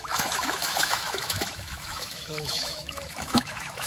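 Shallow water splashing and sloshing as a bamboo fish trap is worked and lifted out of it, with one sharper splash about three and a half seconds in.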